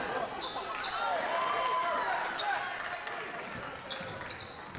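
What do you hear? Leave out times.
Basketball game sound in a gym: the ball dribbled and bouncing on the hardwood court, with shouting voices from players and spectators throughout, echoing in the large hall.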